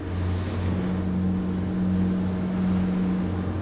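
A low, steady mechanical hum: a deep tone with a second, higher tone joining about a second in. Both fade near the end.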